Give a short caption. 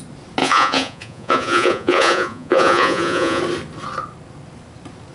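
A spoon and spatula scraping and knocking batter out of a plastic food processor bowl into a glass loaf dish: a long run of separate clicks and knocks, some sharp, some soft.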